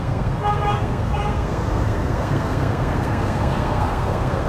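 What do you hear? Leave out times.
Steady street traffic rumble from passing motorbikes and cars.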